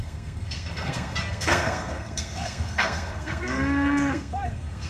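Cattle mooing in a saleyard pen: one long moo about three and a half seconds in, with shorter calls just before and after it, over a few knocks and the noise of the yard.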